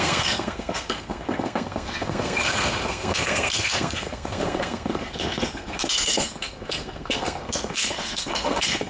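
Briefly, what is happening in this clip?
Camping gear being handled: a fabric carry bag rustling and the metal tubes of a folding camp chair knocking and clinking as they are pulled out and fitted together, in an uneven run of rustles and sharp knocks.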